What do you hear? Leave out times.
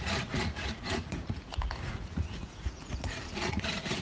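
Bow drill for friction fire-making: a wooden spindle rubbing in a divot in the fireboard as the bow is drawn back and forth in rhythmic strokes, working to make the divot smoke.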